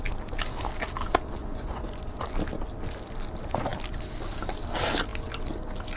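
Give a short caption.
Eating by hand: chewing, biting and wet mouth sounds from two people, with irregular clicks and smacks as fingers mix rice and mutton curry on the plates.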